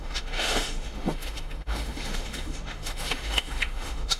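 Close-miked chewing of fried chicken: wet smacking, crackling and clicking mouth sounds, with a denser crunching patch just before half a second in.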